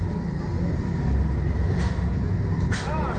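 Steady low rumble while the Slingshot reverse-bungee ride capsule waits, then, about two and a half seconds in, a sudden rushing burst as it is released and flung upward, with riders' voices starting just after.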